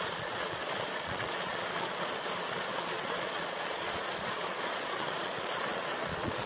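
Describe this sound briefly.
Small waterfall spilling over icy rocks, a steady rush of water.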